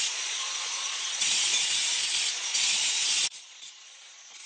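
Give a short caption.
Electric angle grinder with an abrasive disc grinding down a weld on a steel motorbike footrest, a loud steady grinding hiss.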